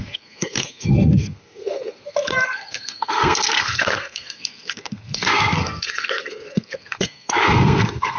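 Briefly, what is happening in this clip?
A blunt utility-knife blade shaving and scraping the cut top of a woody sancang stump, in several short runs of scraping. Scattered clicks and a couple of light knocks come from the tools being handled.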